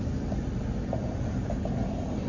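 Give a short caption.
Car's engine and road noise heard inside the cabin: a steady low rumble as the car moves in traffic.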